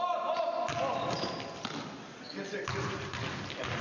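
Live gym sound of a basketball game: a ball bouncing on a hardwood floor, with sharp impacts about a second in and near three seconds, among players' voices, all echoing in a large hall.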